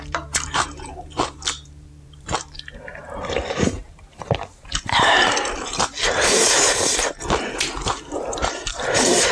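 Close-miked eating sounds: chewing with many sharp crunchy clicks, then longer wet, noisy stretches a little past halfway and near the end as the noodles are worked in the spicy broth.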